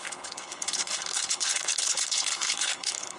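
Plastic packaging of a car air freshener crinkling and crackling in irregular bursts as it is handled and worked at to be opened.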